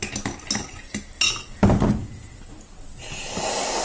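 A kitchen utensil clinking and knocking against a plastic jug while the egg-white mixture is stirred. There is a quick run of light clicks first, then two louder knocks about one and a half and two seconds in. About a second of hissing noise follows near the end.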